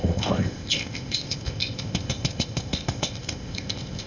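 Fingers and fingernails working at a small diecast toy car, trying to pry open its hood: a string of faint, irregular clicks and light rattles.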